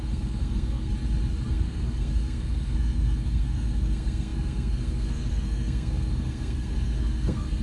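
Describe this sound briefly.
Car idling at a standstill, heard from inside the cabin as a steady low hum.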